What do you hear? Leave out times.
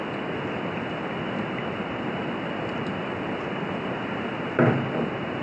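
Steady hiss of room tone.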